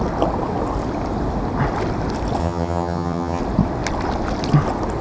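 Steady wind noise on the microphone aboard a plastic kayak, with a few dull knocks about three and a half and four and a half seconds in.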